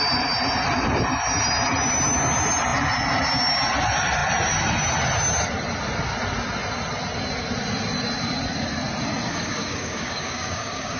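Twin model jet turbines of an RC F-18 running on the ground with a steady rushing blast. Their high whine climbs in pitch over the first half, then holds steady.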